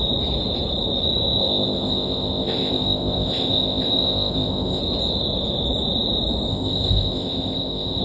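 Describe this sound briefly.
Steady, unbroken high-pitched chorus of crickets over a low, even background noise, with a few faint ticks.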